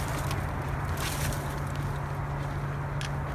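A few faint footsteps and rustles of brush on dry ground while walking, over a steady low hum.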